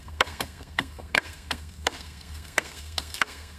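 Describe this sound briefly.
Machetes chopping into branches and saplings.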